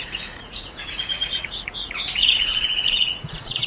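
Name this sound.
songbird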